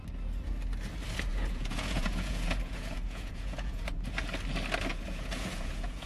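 Crunching and crackling of a fried chicken sandwich being bitten and chewed, with its paper sandwich bag crinkling in the hands.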